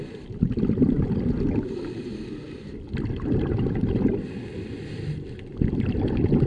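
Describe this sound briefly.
Scuba regulator exhaust bubbles heard underwater.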